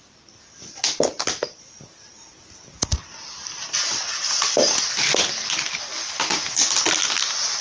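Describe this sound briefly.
Plastic toy train track pieces clicking and clattering as they are handled, in scattered knocks.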